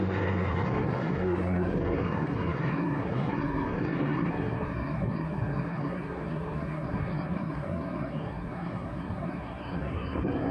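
Jet aircraft engines rumbling at a distance, with a steady low hum, slowly fading. A few rougher, louder bursts come near the end.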